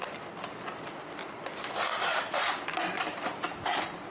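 Cardboard box and plastic packaging tray being handled and slid apart, rubbing and scraping in irregular bursts, loudest about halfway through.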